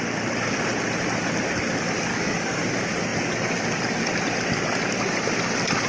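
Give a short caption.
Muddy water rushing steadily through a fine-mesh net set across a small channel.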